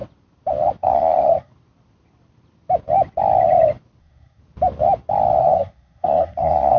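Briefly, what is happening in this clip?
Spotted dove cooing: short coos repeated in groups of two or three, the two-note "kuk dua" call.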